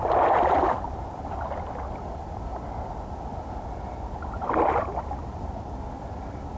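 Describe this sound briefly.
Hooked California halibut thrashing at the water's surface.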